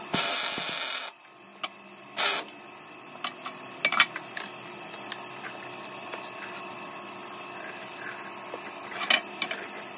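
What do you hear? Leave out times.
Welding on a car frame.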